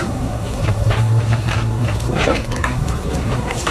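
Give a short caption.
Close-miked eating sounds: biting into and chewing a king crab leg coated in thick cheese sauce, with many short mouth clicks throughout.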